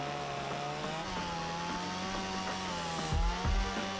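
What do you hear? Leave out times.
Stihl two-stroke chainsaw running at high revs as it cuts into a log standing on end.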